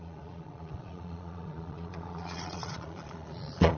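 Steady low mechanical hum in the background, with a brief rustle about halfway through and a single sharp knock near the end.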